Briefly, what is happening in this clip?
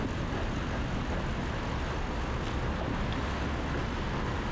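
Steady low rumble of wind on an action camera's microphone during a bicycle ride, mixed with road traffic noise.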